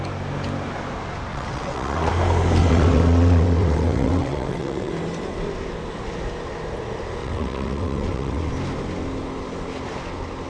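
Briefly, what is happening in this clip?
Street traffic noise heard from a moving bicycle rolling over brick paving.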